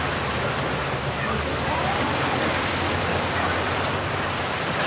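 Steady wind noise on the microphone with a rush of water and waves: an even hiss over a constant low rumble.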